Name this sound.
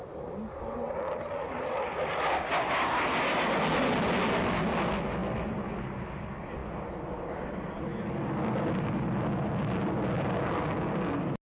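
jet aircraft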